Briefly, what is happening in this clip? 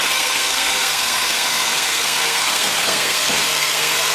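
Angle grinder grinding down the weld build-up on the fingers of a motorcycle clutch basket, to bring the slots back to size. The disc grinds steadily.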